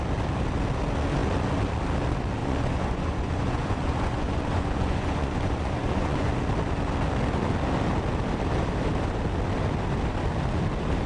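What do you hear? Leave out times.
Heavy wind rush on the microphone of a Honda CBR500R ridden at about 180 km/h.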